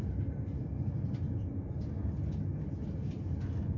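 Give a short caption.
Enterprise inter-city train running along the line, heard from inside the carriage as a steady low rumble, with a few faint clicks.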